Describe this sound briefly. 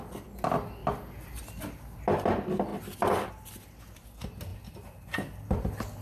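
Metal clinks, knocks and scrapes of a rusty steel mower blade adapter and pulley being worked onto and off an engine crankshaft and set down on a bench, irregular and scattered.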